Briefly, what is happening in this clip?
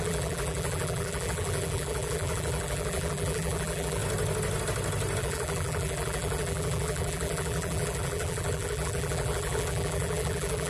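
Homemade generator running steadily under load: a small petrol engine turning an induction motor used as the generator, powering a 1 kW heater and a 100 W lamp.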